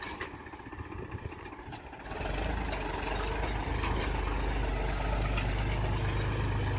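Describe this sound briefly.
Powertrac Euro 50 diesel tractor engine running under load while it pulls a cultivator through field soil.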